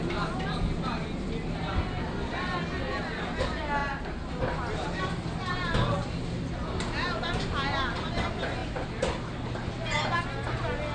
仁化黃昏市場, Dali Dist., Taichung City - in the dusk market
walking in the dusk market, Traffic sound, vendors peddling, Binaural recordings, Sony PCM D100+ Soundman OKM II